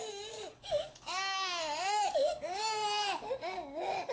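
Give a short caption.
Infant crying hard: a continuous run of wailing cries, each rising and falling in pitch.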